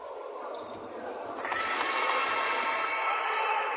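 Game noise of basketball play in a large, echoing hall: players running on a wooden court, with the general noise rising suddenly about one and a half seconds in and staying up.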